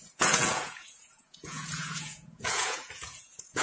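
Hands mixing raw mango pieces with oil and coarse spice masala in a plastic tub: wet squelching and rustling in three separate scoops, about half a second in, near the three-second mark and at the end.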